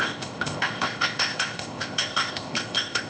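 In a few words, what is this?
egg beating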